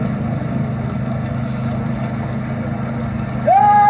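Steady low hum during a pause in a man's Albanian lament (vajtim). Near the end the lamenter's voice comes back in loud with a long held cry.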